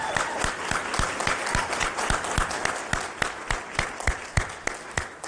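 Group applause, with one person's close, regular claps at about three or four a second standing out over it. The close claps stop shortly before the end and the applause fades.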